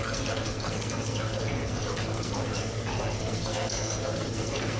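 Black plastic ladle stirring thin butter chicken gravy in a non-stick pan on a gas stove: wet sloshing and bubbling with light scrapes against the pan, over a steady low hum. The gravy has just been thinned with a little water.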